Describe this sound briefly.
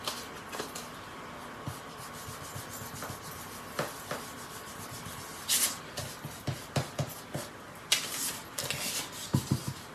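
Blending brush dabbed on an ink pad and rubbed along the edges of embossed cardstock: soft irregular taps in quick runs, with brushing rubs in between.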